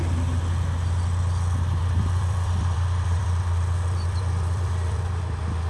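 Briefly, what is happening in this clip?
Komatsu D53P crawler bulldozer's diesel engine running steadily under load as the dozer pushes soil, a strong low drone.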